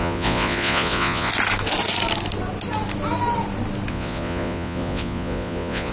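Clear plastic packaging of earring cards crinkling as it is handled, in a cluster of crackles about a half to two and a half seconds in, then a few faint scattered crackles.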